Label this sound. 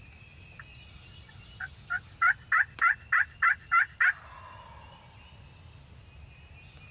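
turkey call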